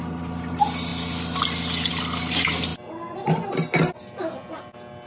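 Tap water running into a stainless steel sink while a new carbon steel wok is washed. The water cuts off suddenly about two and a half seconds in, followed by a few light clinks and knocks of metal being handled.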